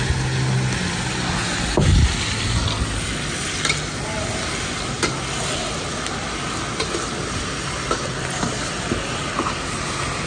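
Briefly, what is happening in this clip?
Seasoned meat for brown stew chicken sizzling steadily in hot oil in a pot while it is stirred, with irregular clinks and scrapes of the spoon against the pot.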